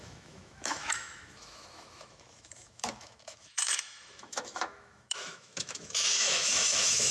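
A few metallic clinks and knocks of tools being handled, then about two-thirds of the way in the Saab 9-3 Viggen's turbocharged four-cylinder engine is started with the key and keeps running. The engine is being run up to temperature to check whether retightened head bolts have cured a coolant leak.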